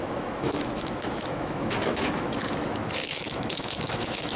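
Small plastic packaging handled by hand: a few light clicks, then from about three seconds in a dense, steady crinkling of plastic.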